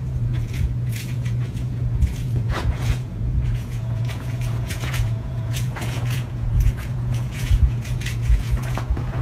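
A Norwegian Forest Cat kitten scrabbling and pouncing on a bedspread while batting a toy mouse: short, scattered scratchy rustles of paws and claws on fabric, with a few soft thumps about eight seconds in, over a steady low hum.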